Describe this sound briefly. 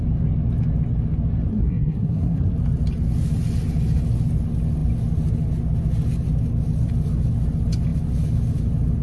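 Steady low rumble of a car's idling engine heard inside the closed cabin, with a few faint clicks of eating now and then.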